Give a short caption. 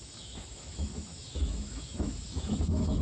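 Crickets chirping in a steady high trill.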